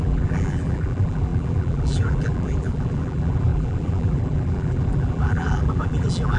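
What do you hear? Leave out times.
A car driving at highway speed, heard from inside the cabin.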